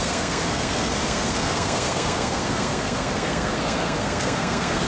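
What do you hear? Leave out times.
Steady rushing noise of a busy city street, with faint voices now and then.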